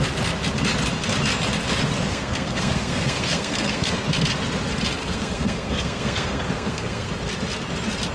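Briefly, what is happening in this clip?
Passenger coaches rolling slowly past, their steel wheels clicking and knocking irregularly over the rails, with a low rumble underneath.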